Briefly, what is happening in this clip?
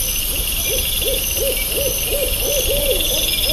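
Crickets and bush crickets chirping.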